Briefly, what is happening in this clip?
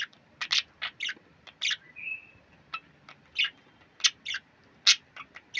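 Budgerigars chirping and chattering: a quick, continuous stream of short, high chirps and squawks.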